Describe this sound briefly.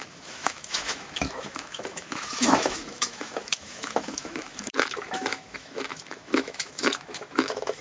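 Irregular light clicks and knocks as red potatoes are cut by hand against a curved sickle blade, the wedges dropping into an aluminium bowl.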